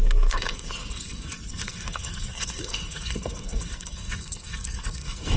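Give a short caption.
A casting reel's spool whirs through a cast.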